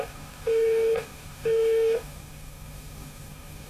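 Telephone busy tone after the caller hangs up at the end of a recorded phone message: the end of one beep, then two more, each a single steady pitch about half a second long with half a second between. After the beeps only a faint steady line hiss remains.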